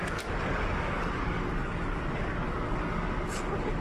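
Steady loud rush of road and wind noise inside a moving car's cabin, with a few brief clicks about half a second in and near the end.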